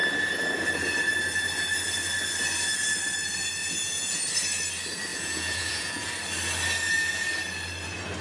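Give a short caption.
A freight train's steel wheels squealing as the cars roll slowly through the switch into the yard: several high, steady squeals that come and go and change pitch, over a constant low hum.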